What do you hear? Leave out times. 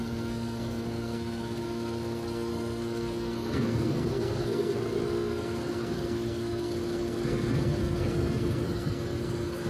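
Hydraulic power unit of a scrap metal baler running: an electric motor driving a hydraulic pump with a steady hum.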